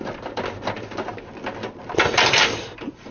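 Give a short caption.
Irregular light clicks, knocks and rustling from hands handling a PC case and feeding the front-panel audio cable through it.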